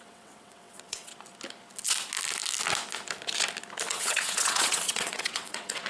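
Clear plastic shrink-wrap being torn and pulled off a phone box, crinkling loudly for about four seconds after a few light ticks.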